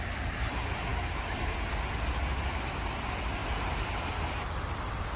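Steady outdoor background noise in a city park: an even hiss over a low, fluttering rumble.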